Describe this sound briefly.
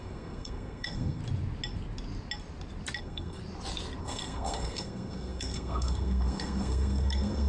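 Wooden chopsticks clinking and tapping against porcelain bowls during a meal of soup, many short ringing clicks at irregular intervals.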